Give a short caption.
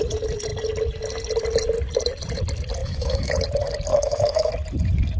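Water poured from a plastic container into an old metal kettle.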